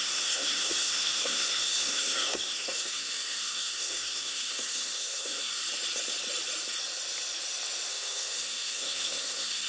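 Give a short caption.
Small portable carpet spot cleaner running on its vacuum setting: a steady high-pitched motor whine with hissing suction as the nozzle draws detergent water back out of the car's carpet.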